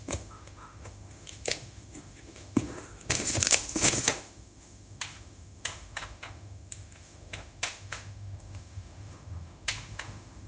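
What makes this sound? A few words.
packaging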